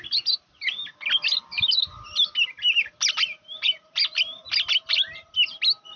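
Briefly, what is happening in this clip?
Lesser green leafbird (cucak ijo mini), a male, singing a fast, unbroken run of high chirps and warbles.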